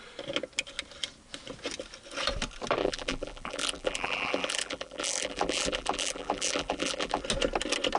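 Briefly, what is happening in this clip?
Ratchet wrench clicking in irregular runs while backing the terminal nuts off a PAC 80 battery isolator, with a faint steady hum underneath.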